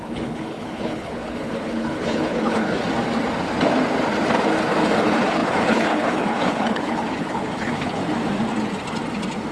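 A Class 33 diesel locomotive's Sulzer eight-cylinder engine running steadily as the locomotive passes close by. It is loudest about halfway through and fades as it draws away, with a few clicks from the wheels over rail joints.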